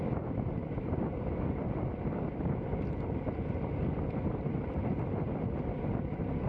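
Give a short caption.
Steady wind rush buffeting the microphone of a camera riding on a moving bicycle.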